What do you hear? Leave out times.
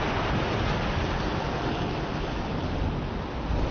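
Wind buffeting the microphone while rain falls, a steady rushing rumble with no pauses.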